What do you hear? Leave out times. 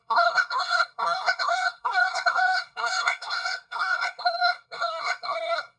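Goose call blown in a run of short honking notes, each breaking between a low and a high tone.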